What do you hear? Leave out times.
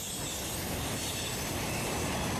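Norfolk Southern manifest freight train passing close by.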